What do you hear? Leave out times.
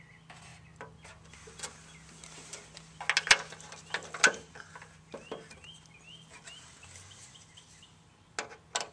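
Irregular clicks, taps and knocks of hands working on a dragster's body panel and its fittings, over a steady low hum.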